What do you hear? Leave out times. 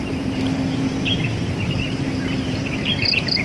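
Several birds chirping and whistling.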